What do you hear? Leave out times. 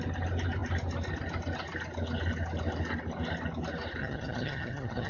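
Brastemp 15 kg top-load washing machine spinning its basket, with a steady mechanical hum.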